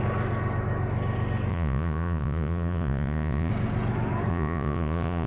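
BNSF diesel locomotives working upgrade: a steady, loud engine drone, with a thin high whine that glides up in pitch about four and a half seconds in and then holds.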